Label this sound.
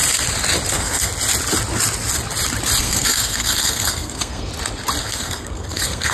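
footsteps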